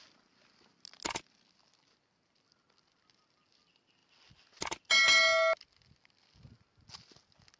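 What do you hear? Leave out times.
Soft scattered rustling as soil and potato plants are worked by hand, broken by two sharp clicks.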